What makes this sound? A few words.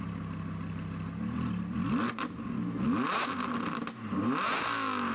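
car exhaust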